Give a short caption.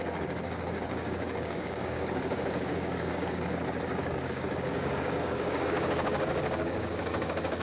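Helicopter hovering and manoeuvring with a snowmobile slung beneath it on a long line, its rotor and turbine running loudly and steadily.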